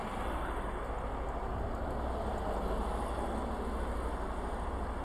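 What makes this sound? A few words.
vehicle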